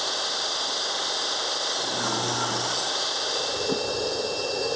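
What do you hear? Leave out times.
Jobsite table saw running steadily while hardwood boards are ripped.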